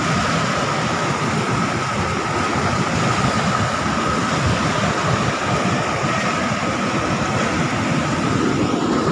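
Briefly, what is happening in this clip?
Muddy floodwater rushing steadily over a concrete weir and churning in the spillway below.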